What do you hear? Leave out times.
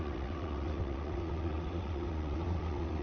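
Heavy diesel engine of a crane tow truck running steadily under load as it tows a coach slowly past, a low drone with a faint steady whine above it.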